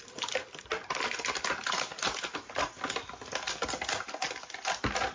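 Toy packaging being handled and opened to free an action figure: rapid, irregular crackling and clicking of plastic and cardboard that stops near the end.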